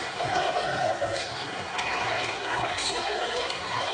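A basketball being dribbled on a hardwood arena court, with short squeaks of sneakers as players cut.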